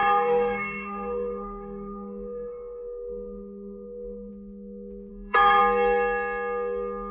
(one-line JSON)
{"title": "Rue de la Vieille Cour, Arcisses, France - Margon -Église Notre Dame du Mont Carmel", "date": "2019-10-17 10:00:00", "description": "Margon (Eure et Loir)\nÉglise Notre Dame du Mont Carmel\nla volée", "latitude": "48.34", "longitude": "0.83", "altitude": "127", "timezone": "Europe/Paris"}